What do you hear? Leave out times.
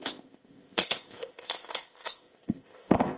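Paper cards and tape being peeled off a small plastic toy box and handled: irregular crinkling, rustling and clicking.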